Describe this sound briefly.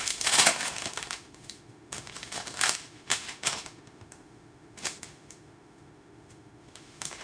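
Foil wrapper of a baseball-card pack crinkling and tearing as hands open it, in several long bursts of rustling with light clicks and card handling between them.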